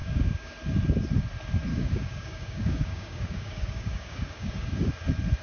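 Wind buffeting the phone's microphone: an uneven low rumble that swells and drops, with a faint steady thin tone beneath it.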